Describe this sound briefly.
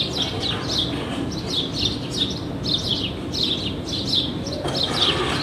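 Forest birds chirping in a continuous dense chorus of short, high chirps, over a steady low background hum.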